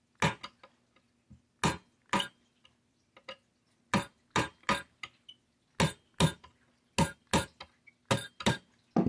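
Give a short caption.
A small screwdriver hammer tapping a pin punch to drive out the cocking-lever pin of an HW30s air rifle.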